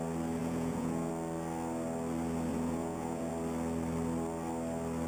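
Airboat engine and its air propeller running at speed, a loud, steady drone holding one pitch.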